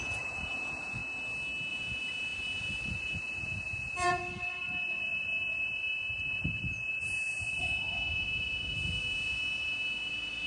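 Metro Trains Melbourne X'Trapolis 100 electric train moving off from the platform and approaching, a low rumble with a steady high thin tone over it. A brief horn toot sounds about four seconds in.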